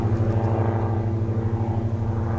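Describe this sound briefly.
EC135-type helicopter with a shrouded tail rotor, running at flight power as it lifts off and flies toward the microphone.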